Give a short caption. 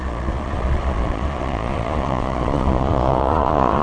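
Push broadcast spreader rolling over grass while it throws grass seed.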